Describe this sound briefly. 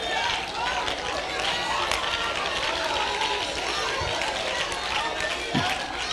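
A church congregation's many overlapping voices, calling out and murmuring at once.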